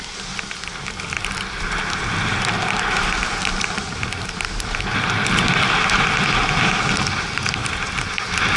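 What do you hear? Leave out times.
Skis or a board sliding and scraping over snow.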